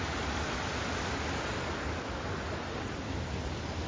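Muddy flash-flood water rushing steadily across a road, a constant noisy rush with a low rumble underneath.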